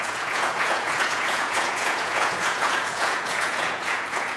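Congregation applauding: many hands clapping in a dense, steady patter that starts a moment in and begins to thin near the end.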